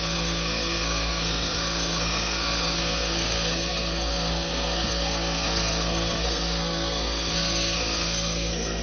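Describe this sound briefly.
PCS-150 single-voltage powder coating gun spraying: a steady hiss of powder and air over a constant electrical hum.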